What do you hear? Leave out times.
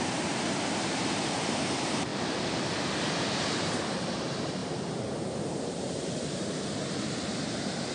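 Ocean surf.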